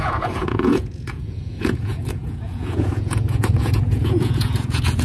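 A knife cutting and scraping through a yellowfin tuna behind the head, with sharp knocks and scrapes about a half and one and a half seconds in and a run of quick clicks near the end, over a steady low hum.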